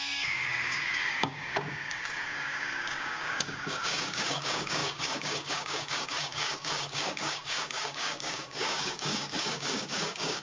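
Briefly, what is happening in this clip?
Table saw running.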